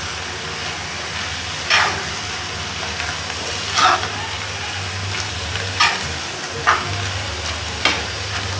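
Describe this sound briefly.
Amaranth greens and grated coconut frying in a nonstick pan with a steady sizzle.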